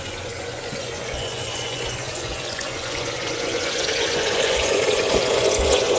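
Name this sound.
water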